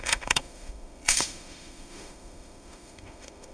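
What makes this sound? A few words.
suppressed rifle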